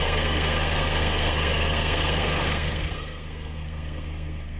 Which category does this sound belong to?
Sound effects > Other mechanisms, engines, machines